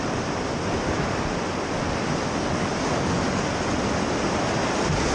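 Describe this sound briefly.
River whitewater rushing and churning steadily around a raft, with a few brief knocks scattered through.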